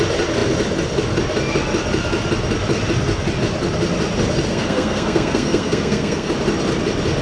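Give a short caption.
Roller coaster train being hauled up a chain lift hill: the lift chain runs under the cars and the anti-rollback dogs clatter rapidly and steadily, over a low rumble.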